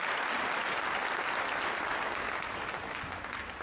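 Audience applauding, the clapping dying away and thinning to scattered claps by the end.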